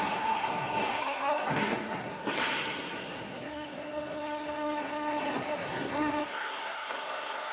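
Steel door panel roll forming machine running, with a steady machine hum and whine that holds a few fixed tones. Two short rushing noises come about two seconds in, and the low rumble drops out for a moment near the end.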